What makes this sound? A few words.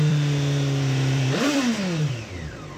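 motorcycle engine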